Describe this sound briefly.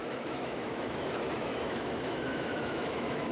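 An R179 subway train pulls into an elevated station and slows, with a steady rumble of wheels on the rails. High whining tones slowly fall in pitch as it brakes.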